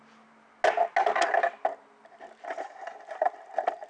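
Handling noise on a Toshiba Camileo S20 camcorder, picked up by its own built-in microphone: a sharp knock about a second in, a quick run of clicks and knocks, then fainter irregular ticking. It is the kind of unwanted mechanical noise that turning the camera or pressing its buttons makes on this model.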